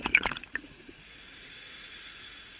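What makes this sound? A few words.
diver bubbles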